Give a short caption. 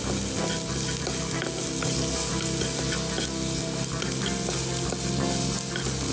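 Diced onion and garlic sizzling in hot oil in a nonstick pot, stirred and scraped with a plastic slotted spatula that gives short scraping clicks throughout.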